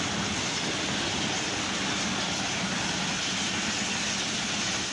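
Pakistan Railways passenger coaches rolling past at speed: a steady rushing noise of wheels on the rails.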